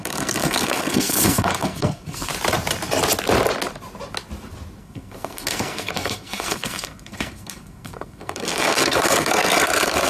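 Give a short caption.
Handling of a cardboard figure box and its plastic packaging: a plastic blister tray and plastic wrap crinkling and rustling, with scattered clicks and taps.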